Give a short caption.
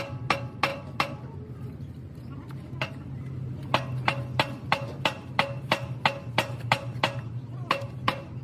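Hammer blows on metal at a truck gearbox housing, each a sharp ringing strike.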